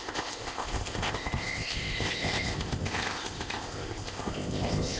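A horse's hoofbeats on the sand of a show-jumping arena as it canters past close by, a run of irregular soft knocks.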